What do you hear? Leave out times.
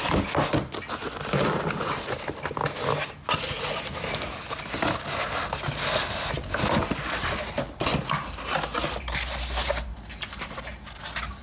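Cardboard box being opened and unpacked by hand: flaps and inner cardboard insert scraping and rustling, with irregular sharp knocks and the crinkle of plastic wrapping.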